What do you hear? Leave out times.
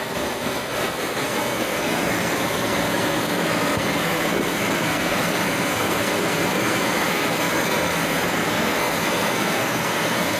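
1972 Corvette's LS5 454 big-block V8 idling steadily and smoothly after an overhaul with a new carb and exhaust, no misfire.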